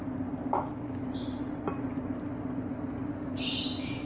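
Thickened milk poured from a jug over fried bread slices in a glass dish, giving soft hissing splashes in two short spells, over a steady low hum.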